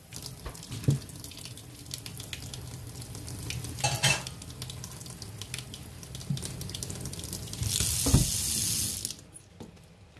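Water from a pot of boiled potatoes being drained off in a sink, with clinks and knocks of the pot. A louder rush of running water comes about seven and a half seconds in and stops sharply a second and a half later.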